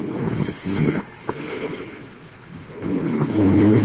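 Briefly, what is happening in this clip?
A sleeping man snoring with his mouth closed.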